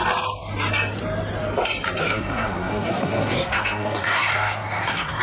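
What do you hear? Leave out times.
A kitchen knife cutting fresh limes in half over a clay mortar, with irregular clicks and knocks of the blade. A steady low hum runs underneath.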